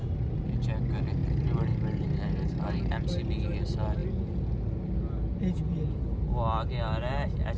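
Steady low rumble of a car's engine and tyres heard from inside the cabin while driving through city traffic, with brief voices in the background.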